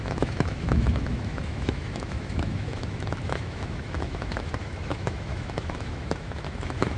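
Rain falling, an even hiss with many irregular sharp drop ticks as drops strike the tent fabric and clear plastic windows close by.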